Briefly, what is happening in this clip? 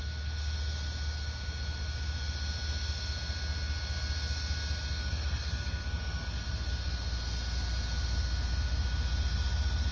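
Diesel locomotives of an approaching freight train: a low engine rumble that grows steadily louder as the train draws nearer.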